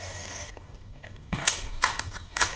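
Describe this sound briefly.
Close-miked eating of pani puri: crisp puri shells cracking and crunching, with chewing between the cracks.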